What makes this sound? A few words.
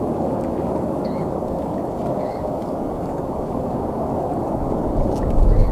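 lake waves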